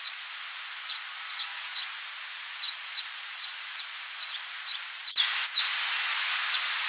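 Small songbird giving short, high call notes, about two a second, over a faint steady hiss. Near the end the hiss jumps louder, and two louder chirps come, the second curving in pitch.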